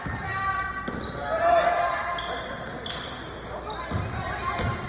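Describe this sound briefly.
A basketball bouncing on a hardwood gym floor as players dribble up the court. Voices of players and spectators call out over it, echoing in the gym.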